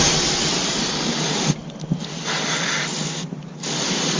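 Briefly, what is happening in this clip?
Water spraying from a garden hose's pistol-grip nozzle onto a raw chicken: a hiss in three bursts, each starting and stopping abruptly as the trigger is squeezed and let go.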